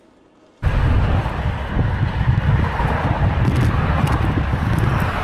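Wind buffeting the microphone of a camera on a moving e-bike, mixed with the rumble of car traffic passing close by; it starts abruptly about a second in and stays loud.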